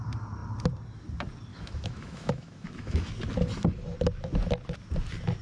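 Irregular knocks and clatter of things being handled and bumped inside a small fishing boat. A low hum dies away right at the start.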